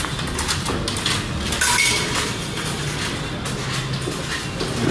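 Light clinking and clattering of hard objects knocking together, with one louder, briefly ringing clink about two seconds in.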